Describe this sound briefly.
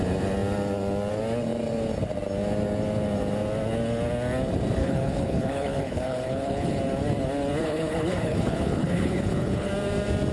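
Rotax 125cc single-cylinder two-stroke kart engine at racing speed, heard on board: the revs climb along each straight and drop sharply into the corners, several times over.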